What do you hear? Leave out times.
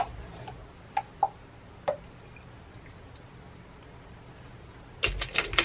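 Scattered light clicks and knocks from handling plastic kitchen items: a plastic lemon juice bottle is opened, poured and set down, and a personal blender's plastic jar is handled on the countertop.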